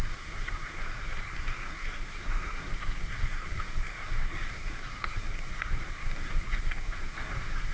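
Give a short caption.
Mountain bike rolling over loose gravel, heard from a GoPro mounted on the bike: a steady rumble and crunch of tyres on gravel, with many small clicks and rattles from the bike and some wind on the microphone.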